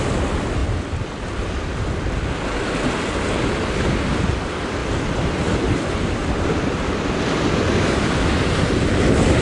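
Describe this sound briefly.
Ocean surf breaking and washing against the boulders of a rock jetty, with wind buffeting the microphone in a steady rumbling roar.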